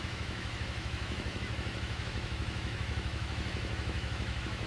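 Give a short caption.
A steady low engine-like hum with a fast, even throb, unchanging throughout.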